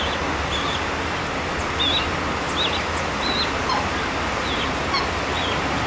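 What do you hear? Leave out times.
Black swan cygnets peeping faintly over a steady hiss, many short high calls a few at a time throughout.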